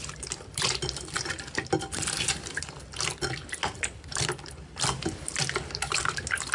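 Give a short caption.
Hands squishing and pressing sticky slime mixed with tiny foam beads: a continuous patter of wet, sticky clicks and crackles.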